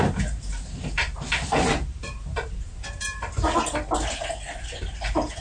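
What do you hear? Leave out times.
Bantam hen sitting in a hay-lined nest box: faint rustling and scattered soft clicks.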